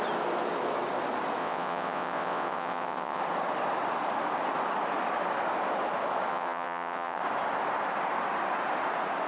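Steady rushing noise with no clear engine note or knocks.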